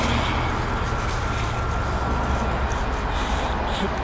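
Steady low rumble on the microphone with scattered rustles and clicks of clothing and rope as a man's wrists are tied to a wooden trestle.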